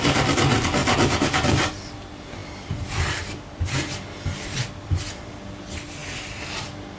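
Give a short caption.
Stainless steel scouring pad scrubbed back and forth over a hob, grinding at melted plastic stuck to the surface. It comes in four long bouts of scrubbing.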